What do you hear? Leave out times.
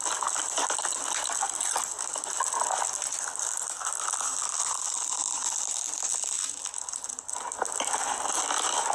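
Close-up crunching and chewing of a giant crispy rice treat: dense crackly bites and chews, one after another.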